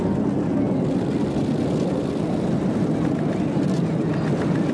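Propeller aircraft engines droning steadily overhead: the turboprops of an Airbus A400M and the small propeller trainers flying with it.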